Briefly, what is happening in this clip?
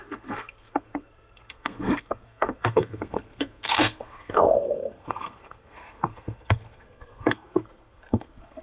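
Cardboard trading-card box being opened and handled by gloved hands.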